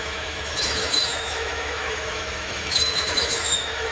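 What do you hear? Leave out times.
Battery-powered electric brushcutter running with a steady motor whine.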